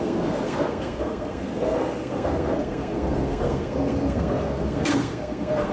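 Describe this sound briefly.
Bowling alley machinery, the pinsetter and the ball return under the lane, running with a steady rolling rumble as the ball travels back to the return.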